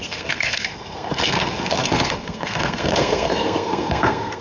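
Toy alarm clock and its plastic packaging being handled close to the microphone: an irregular run of clicks, taps and rustles.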